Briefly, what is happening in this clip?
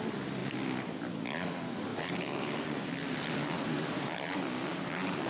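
Several motocross motorcycles racing on a dirt track, their engines revving up and down in wavering pitch.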